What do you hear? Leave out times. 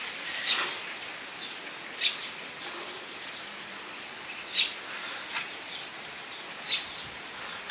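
Outdoor rural ambience.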